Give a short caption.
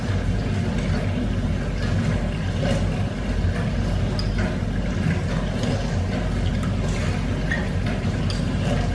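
A spoon clinking lightly and now and then against a ceramic cereal bowl while eating, over a steady low rumble.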